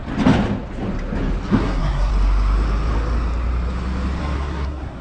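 Road traffic: a motor vehicle drives past on the adjacent road, its low engine and tyre rumble swelling and then easing off. There is a brief bump near the start.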